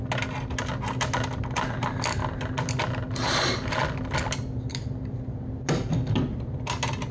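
A screwdriver clicking and scraping as it backs small Phillips screws out of a thin metal shielding cage over a circuit board, in quick clusters of clicks, with a low steady hum underneath.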